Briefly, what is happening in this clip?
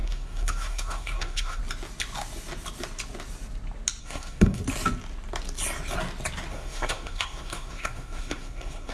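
Chewing and biting into a whole cooked octopus coated in chili oil, with many short mouth clicks in quick succession.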